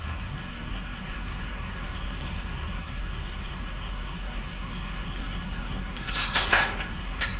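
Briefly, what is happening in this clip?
Truck engine idling steadily.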